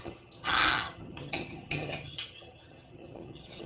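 Metal fork and spoon stirring and lifting instant noodles in broth in a plastic tub: two short scraping sounds in the first second, then a few light clicks, dying away near the end.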